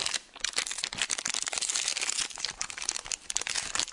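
Plastic wrapper of a Magnum Mini ice-cream bar crinkling and crackling as it is peeled open by hand.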